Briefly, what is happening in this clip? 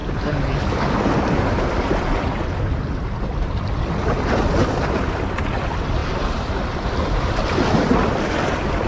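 Rushing water from the dam's outflow current, with wind buffeting the microphone.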